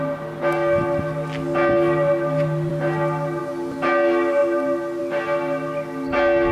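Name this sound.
church bell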